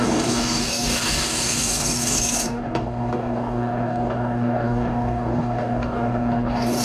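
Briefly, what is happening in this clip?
Plastic drill-bit case and bits clicking and rattling as they are handled.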